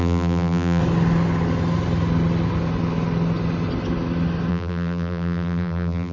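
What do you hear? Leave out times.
Toro ProStripe 560 walk-behind rotary lawn mower running steadily while mowing.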